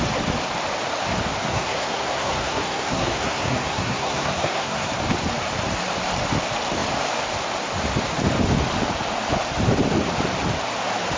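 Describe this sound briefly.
Fast-flowing creek water rushing steadily, with irregular low wind buffeting on the microphone.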